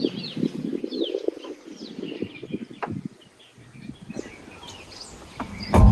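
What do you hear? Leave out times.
Scattered metallic clicks and knocks of hand tools on a stripped-down jet-ski engine.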